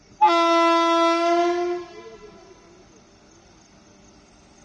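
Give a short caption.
Vande Bharat Express train horn sounding three single-pitched blasts.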